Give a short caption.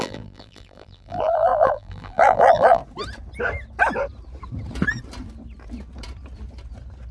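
A litter of puppies and dogs barking and yipping while they squabble over a shared basin of food.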